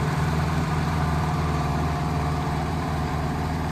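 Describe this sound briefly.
Fendt F380GT tractor's engine running steadily under load while powering a rotary tiller through the soil, growing steadily fainter as the tractor moves away.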